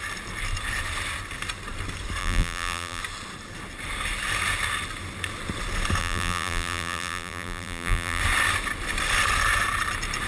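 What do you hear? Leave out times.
Skis scraping and hissing over packed, tracked snow, rising and falling through the turns, with low wind rumble on the microphone and a few brief knocks.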